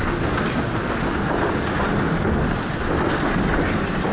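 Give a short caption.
Indistinct murmur of a congregation talking and moving about in a church sanctuary, with scattered footsteps and shuffling, heard as a steady noisy wash.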